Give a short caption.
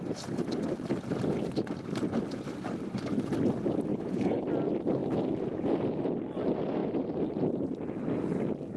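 Wind buffeting the microphone in a steady rush.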